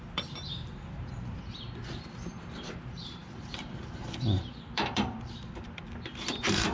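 Light metallic clinks of pulley hardware being handled and fitted, then a cordless impact driver fires two short bursts near the end, running down the lawn tractor's idler pulley bolt.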